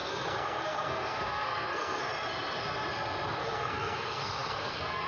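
Steady, loud din of a busy basketball gym: many overlapping voices mixed with basketballs bouncing on the hardwood floor.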